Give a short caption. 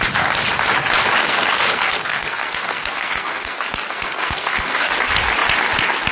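Crowd applauding.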